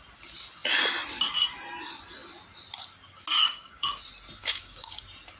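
A metal fork clinking and scraping against a plate and rice bowl while eating, with about seven sharp separate clinks.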